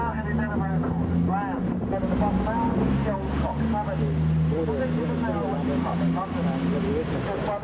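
Open-top double-decker tour bus engine running with a steady low drone, under indistinct talking.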